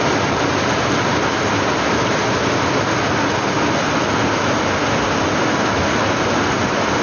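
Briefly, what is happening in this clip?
Rain falling steadily onto the surface of a wide river: an even, unbroken hiss.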